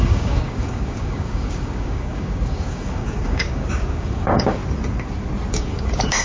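Kitchen bowls and utensils being handled: a dull thump at the start, a knock about halfway through, and a sharper clink near the end, with little in between.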